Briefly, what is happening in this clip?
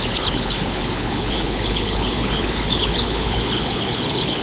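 Outdoor ambience: faint, scattered chirps, likely distant birds or insects, over a steady low hiss and hum.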